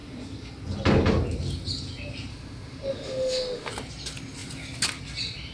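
A single dull thump about a second in, against faint, repeated short high chirps and one brief falling tone near the middle.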